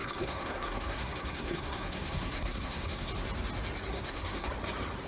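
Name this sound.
pen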